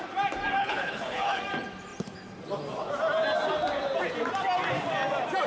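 Men's voices shouting and calling out across a football pitch during play, with a couple of short thuds.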